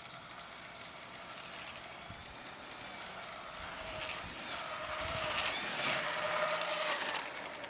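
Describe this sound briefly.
Electric-powered waveboard passing close by on asphalt.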